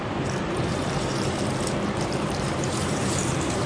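Water pouring in a steady stream from a plastic jug onto basmati rice in a glass bowl, beginning about half a second in: the first rinse of the rice.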